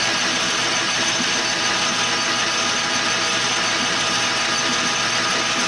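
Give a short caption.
Metal lathe running steadily with a whine of several steady gear tones over a hiss as it turns a metal tube.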